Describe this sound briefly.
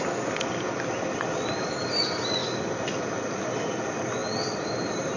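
Tropical rainforest ambience: a steady high insect drone over a background hiss, with short high bird chirps several times, often two close together.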